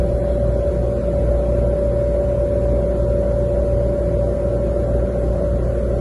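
Steady room hum: a low rumble with one constant mid-pitched tone over it, unchanging throughout.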